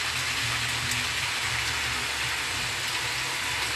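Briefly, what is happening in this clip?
Heavy rain pouring down on trees, leaves and paving: a steady, dense hiss that holds unbroken throughout, with an uneven low rumble underneath.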